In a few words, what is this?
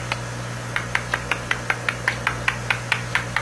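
budgie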